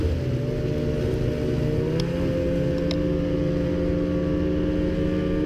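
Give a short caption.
Ski-Doo Summit 154 snowmobile's two-stroke engine running under way at a steady pitch. The throttle eases off and picks up again a few times.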